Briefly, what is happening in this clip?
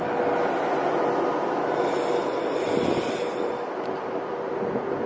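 Virgin Trains Class 390 Pendolino electric train passing close by: a steady rolling rush of wheels on rail with a faint steady tone, as its last carriages and rear cab go past.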